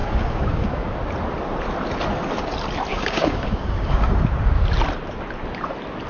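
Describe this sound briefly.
Shoreline water washing.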